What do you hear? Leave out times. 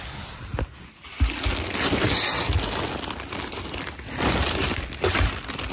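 Clear plastic poly bag crinkling and rustling as it is handled, with a few sharp knocks from handling the cardboard shipping box.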